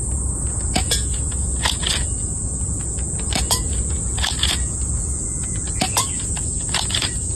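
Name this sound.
gunshot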